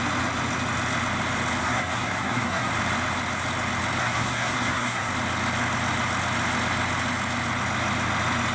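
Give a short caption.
The 500 hp John Deere diesel engine of a self-propelled hay mower running steadily, with steady whining tones over its low drone.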